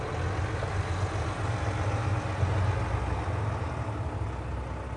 Tallinn, Kalamaja, seaplane hangar
heavy construction work at sea plane hangar